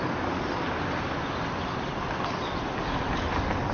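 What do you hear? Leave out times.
Steady city street ambience: an even wash of traffic noise with no single event standing out.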